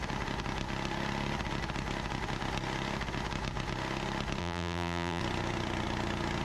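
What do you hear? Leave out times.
The small gasoline pony engine of a 1956 Caterpillar D6 9U dozer running steadily while it turns over the main diesel.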